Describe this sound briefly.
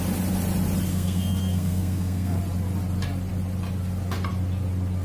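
Metal ladle stirring and tossing sauced chicken momos in an iron wok over a gas burner: sizzling, with clusters of sharp clanks and scrapes of the ladle against the wok, several times through. A steady low hum runs beneath.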